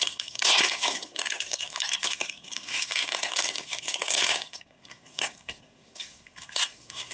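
Foil trading card pack wrappers being torn open and crinkled by hand, in irregular crackling bursts, loudest about half a second in and again around four seconds in, then thinning to a few light rustles.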